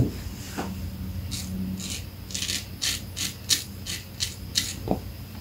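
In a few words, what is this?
razor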